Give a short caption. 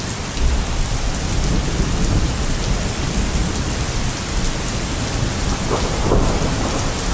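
Steady rain.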